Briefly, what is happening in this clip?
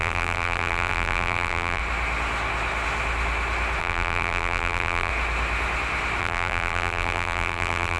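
A motor boat's engine running steadily while underway, a constant low rumble with a rush of water and wind over it.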